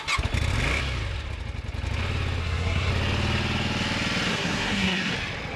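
Yamaha Drag Star motorcycle's air-cooled V-twin started up: a brief crank, the engine catches within half a second with a quick rise in revs, then runs on steadily at idle through the twin chrome exhausts.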